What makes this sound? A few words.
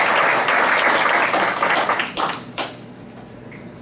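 applause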